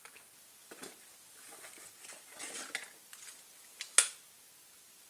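A cardboard parts box and the plastic bag inside it being handled as a new chainsaw cylinder kit is unpacked: scattered rustles and light taps, busier around the middle. About four seconds in there is one sharp click, the loudest sound.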